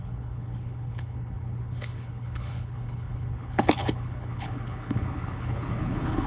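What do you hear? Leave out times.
Hands fixing a clear plastic switch box to a router's housing with double-sided tape: soft rustling and scattered light clicks.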